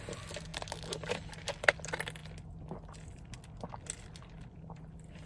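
Drinking through a straw from a plastic cup inside a car: small scattered clicks and soft rustles over a low steady hum.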